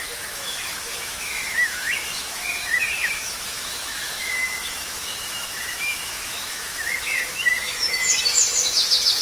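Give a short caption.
Small rocky waterfall with a steady rush of water.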